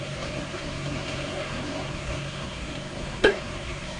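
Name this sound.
light switch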